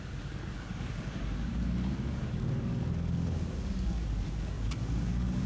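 A car driving on a wet road, heard from inside the cabin: a steady low engine and road rumble that grows louder about one and a half seconds in as the car picks up speed. A single sharp click comes about four and a half seconds in.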